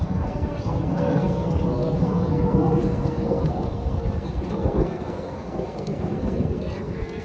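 Wind rumbling on the microphone over the chatter of a busy beach crowd, with a faint steady hum.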